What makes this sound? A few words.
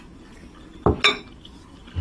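eating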